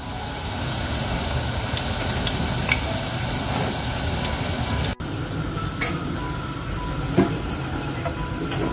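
Thin raw sweet-potato slices sizzling steadily as they deep-fry in hot oil, with a few short clicks.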